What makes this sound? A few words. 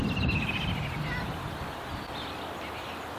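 wind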